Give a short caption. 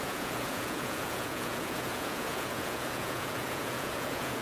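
Steady rushing noise of running water, like a stream.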